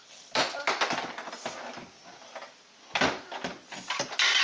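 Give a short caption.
Irregular clattering and knocking of hard plastic: a child rummaging among toys inside a plastic toy chest, with toys and the lid banging against its walls.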